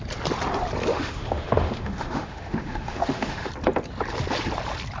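Irregular small knocks and water sloshing against a kayak hull.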